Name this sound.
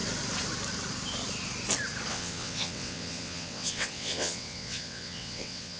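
vehicle engine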